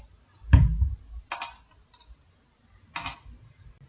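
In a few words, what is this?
computer mouse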